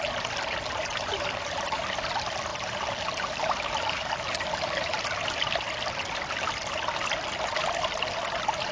Berlin Buch, Lietzengraben / Graben 30 Hobrechtsfelde - water flow
sound of water flow near confluence of Graben 30 and Liezengraben ditches
(Tascam DR-100 MK3)
Deutschland, 17 April